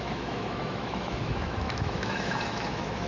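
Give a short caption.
Steady hiss and low rumble of sauce simmering in a non-stick kadai on the stove.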